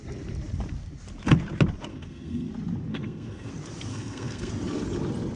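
Minivan sliding side door being unlatched and opened: two sharp clunks, then a steadier rustling noise.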